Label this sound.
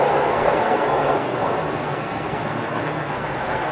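train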